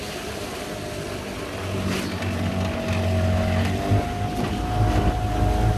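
15 hp outboard motor running steadily as it pushes an aluminium row boat, its pitch stepping up a little about three and a half seconds in. The low rumble grows louder in the second half.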